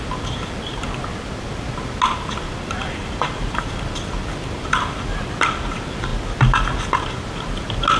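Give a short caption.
Pickleball rally: sharp pocks of paddles striking a hard plastic pickleball.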